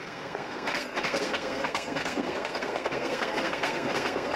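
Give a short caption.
British Rail Class 156 Sprinter diesel multiple units passing through a junction: a steady diesel engine note under loud, rapid clatter of wheels over rail joints and points.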